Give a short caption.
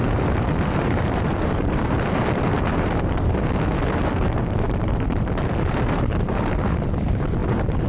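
Motorcycle riding in traffic, heard from the bike itself.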